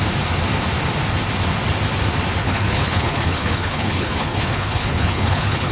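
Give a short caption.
Steady low rumble of an Airbus A320's engines at taxi idle, as reproduced by a full flight simulator's cockpit sound system.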